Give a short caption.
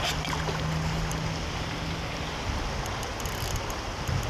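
Low rumble of wind buffeting the camera microphone.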